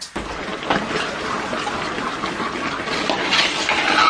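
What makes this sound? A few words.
cooking pot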